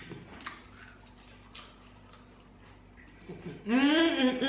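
A woman eating fried chicken with faint, scattered small clicks of chewing and handling the food. About four seconds in she gives a loud, drawn-out two-part 'mmm' hum of enjoyment.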